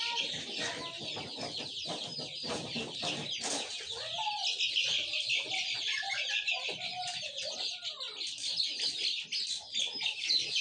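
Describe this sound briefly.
A cage of young desi chickens, about two months old, peeping continuously in a high chorus.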